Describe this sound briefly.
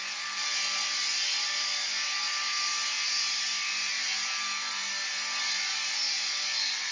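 Multi-rip circular saw edging machine starting up with a quickly rising whine.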